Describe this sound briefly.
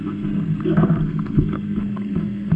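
Muffled underwater sound through a submerged camera: a steady low hum under a wash of water noise, with scattered knocks and clicks.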